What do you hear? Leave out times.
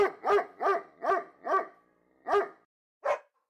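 A dog barking repeatedly in short, sharp barks.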